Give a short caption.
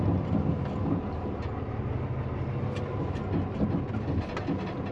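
Diesel semi-truck engine running at low speed, heard from inside the cab as a steady rumble.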